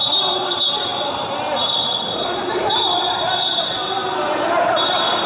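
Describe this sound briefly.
Basketball bouncing on a hardwood gym floor with players' voices in a large indoor hall.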